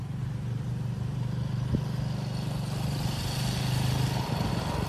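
Motorcycle engine running at a low, steady note, fairly quiet, with a single small click about two seconds in.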